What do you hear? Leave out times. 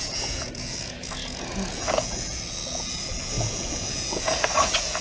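Small boat's motor running steadily at low speed.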